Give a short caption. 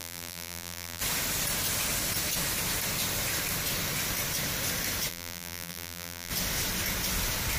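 Impact sprinklers watering a grass pitch.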